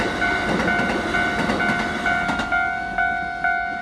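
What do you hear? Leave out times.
Japanese level-crossing warning bell ringing in a steady, repeating ding-ding throughout.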